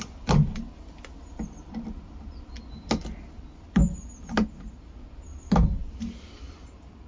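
Spring-loaded automatic center punch snapping into the old wooden wedge and handle stub in a hammer head's eye, breaking it up to clear the eye. Six sharp, irregular clicks, the loudest about half a second in and about five and a half seconds in.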